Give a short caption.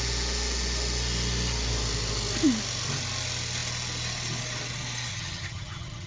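Electric straight-knife cloth cutting machine running with a steady, pulsing motor hum as its vertical blade cuts through layered knit fabric.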